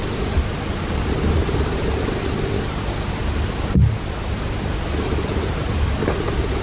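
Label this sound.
background noise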